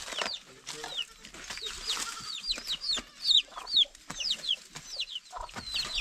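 Chicks peeping: a steady run of short, high, falling chirps, several a second, from a hen's brood of chicks.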